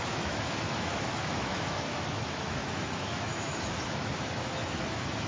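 Steady, loud rushing noise that spreads evenly across all pitches, without change.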